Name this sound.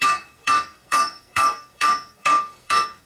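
hammer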